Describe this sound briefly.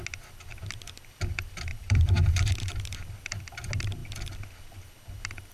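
A hooked shad splashing and thrashing at the surface beside a small fishing skiff as it is swung aboard.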